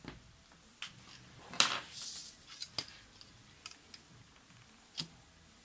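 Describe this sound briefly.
Clear plastic set square and ruler being moved and set down on a sheet of paper, with pens handled: scattered sharp clicks and taps.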